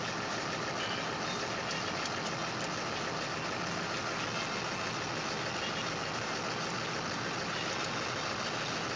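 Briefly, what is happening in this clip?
An engine running steadily at idle, loud and unchanging throughout.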